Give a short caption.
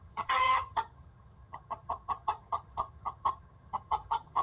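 Hen clucking.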